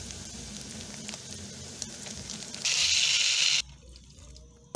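Chopped tomatoes, onions and peppers frying in an aluminium pot, then bean broth poured in, with a louder hiss for about a second that stops suddenly.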